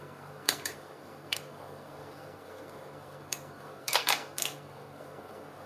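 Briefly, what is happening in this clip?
Handling sounds while cornstarch is worked into a raw snapper fish head on an enamel plate.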